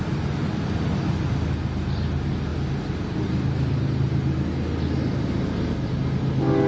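Steady low engine drone, then near the end a locomotive air horn starts sounding a sustained multi-note chord as a train approaches the grade crossing.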